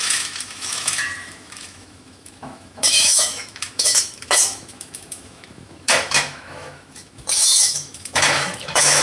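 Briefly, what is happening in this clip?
Dry-roasted whole spices being scraped and tipped out of a steel wok onto a stainless steel plate: a metal utensil clinks and scrapes on the metal.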